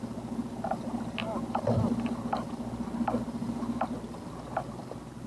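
Small electric trolling motor on a fishing kayak humming steadily, with short squeaky ticks coming roughly every second from about a second in.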